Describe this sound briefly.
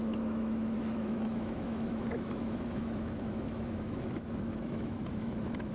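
Hyundai excavator's diesel engine and hydraulics running steadily, heard from inside the cab, with a constant hum while it travels carrying a concrete block from the bucket.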